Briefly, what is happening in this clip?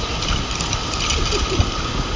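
Street ambience on a rain-wet cobblestone street: a steady wash of noise with irregular low rumbles.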